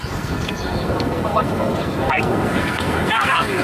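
Shouted calls from players on an outdoor football field: two short loud shouts, about two seconds in and again about three seconds in, over a steady low noisy background.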